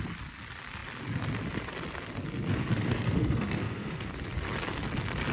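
Heavy rain pouring down, growing louder about a second in.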